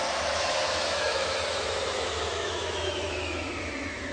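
Chassis dyno rollers and the Camaro's drivetrain spinning down after a full-throttle pull: a loud whirring whine that falls steadily in pitch and slowly fades, over a steady low rumble.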